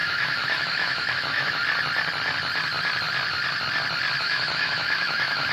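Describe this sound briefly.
Steady wash of electric guitar amplifier noise and feedback.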